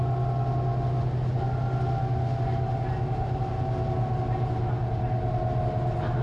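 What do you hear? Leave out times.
Inside a 2008 New Flyer D35LF transit bus under way: a deep, steady rumble from its Cummins ISL diesel, with thin whining tones from the Allison driveline that slowly fall in pitch.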